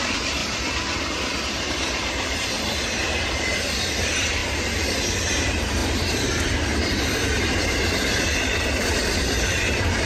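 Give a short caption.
Double-stack intermodal freight train rolling past, its container-laden well cars making a steady rumble with wheel clatter on the rails.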